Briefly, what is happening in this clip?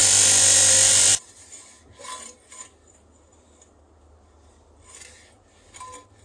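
Flat steel tool pressed against the spinning cardboard wheel of a DeWalt bench grinder.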